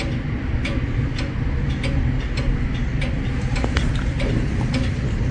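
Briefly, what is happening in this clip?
Kienzle oak-cased pendulum wall clock ticking steadily.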